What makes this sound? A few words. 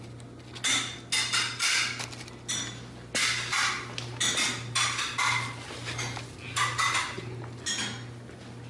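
tissue paper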